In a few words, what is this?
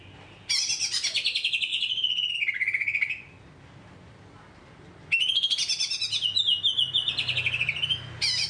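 leafbird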